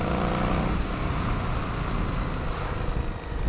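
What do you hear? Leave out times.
Harley-Davidson Street 500 V-twin engine running steadily while riding, mixed with wind noise on the helmet microphone.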